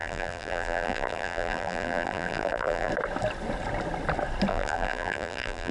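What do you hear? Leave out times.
Underwater ambience picked up by a camera below the surface: a steady low hum with many scattered sharp clicks and snaps.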